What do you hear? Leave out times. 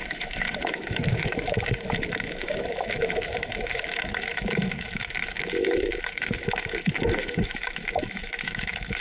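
Underwater sound picked up by a camera in the sea: a constant fine crackling over a steady watery hiss, with a few short low bubbling gurgles.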